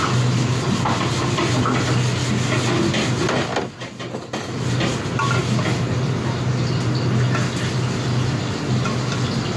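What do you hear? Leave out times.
Commercial kitchen clatter: pots, pans and utensils clinking and knocking over a steady hum from the extraction hood.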